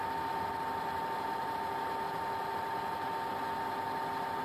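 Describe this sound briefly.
Clausing Kondia FV-1 vertical milling machine running with a steady whine.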